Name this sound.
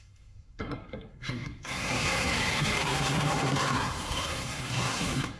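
drill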